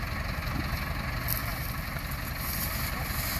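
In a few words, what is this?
tractor engine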